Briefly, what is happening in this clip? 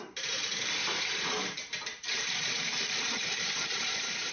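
Manual chain hoist hauled by its hand chain, the chain rattling and clattering through the hoist as it raises a heavy load.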